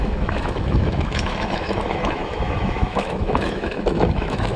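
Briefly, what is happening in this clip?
Mountain bike rolling down a rocky dirt singletrack: tyres crunching over earth and loose stones, with frequent short rattles and knocks from the bike as it goes over bumps.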